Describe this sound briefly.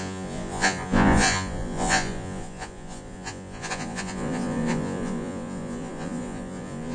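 Kitchen knife chopping red onion on a cutting board: irregular knocks.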